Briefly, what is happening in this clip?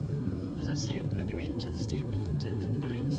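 Steady engine and road noise inside a moving car's cabin, with muffled talk at times.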